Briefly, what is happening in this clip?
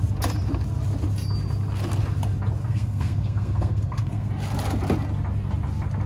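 A few sharp knocks and chops as a long knife cuts the stalks off young green coconuts.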